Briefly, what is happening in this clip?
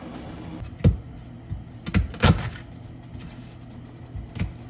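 Kitchen knife cutting an onion on a wooden cutting board: a series of irregular sharp knocks as the blade goes through and strikes the board.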